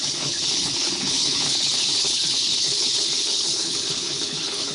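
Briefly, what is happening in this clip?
Steady, loud hiss, with a faint murmur underneath that may be the surrounding crowd.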